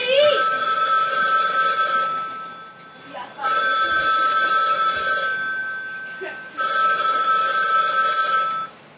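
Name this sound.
telephone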